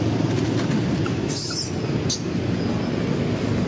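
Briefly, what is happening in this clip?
Steady low rumble of motor traffic in the background.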